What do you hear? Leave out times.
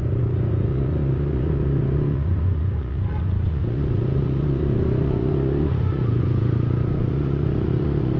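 Yamaha XSR155's single-cylinder engine through an aftermarket Akrapovic-replica exhaust, riding through the gears.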